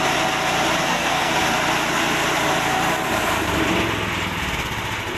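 Forage chopper (chaff cutter) driven by a small 6.5 hp petrol engine, running at full speed as corn stalks are fed into its hopper. The sound begins to die down near the end.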